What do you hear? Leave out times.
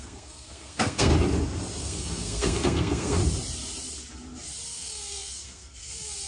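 Commuter train's bi-parting passenger doors opening at a station stop.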